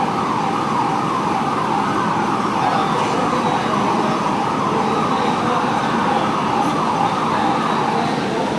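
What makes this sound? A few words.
siren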